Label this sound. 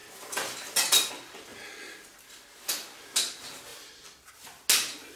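camp stretcher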